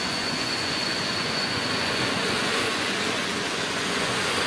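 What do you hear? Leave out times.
Passenger train coaches rolling past at close range: a steady rush of wheel and rail noise with a thin, steady high-pitched whine held almost throughout.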